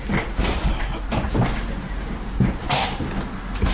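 Handling noise from a person moving right next to the microphone: rustling with a few knocks and bumps, the two loudest a little before three seconds in and near the end.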